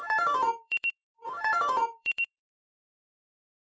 Sound effects > Objects / House appliances
improved ringtone
I used FL Studio 21 and Audacity to make this sound.
mobile, phone, ring, ringtone, smartphone